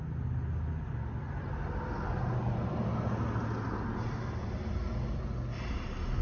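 Steady low hum of a car's engine idling, heard inside the cabin, with a faint even hiss over it. The hum grows louder briefly near the end.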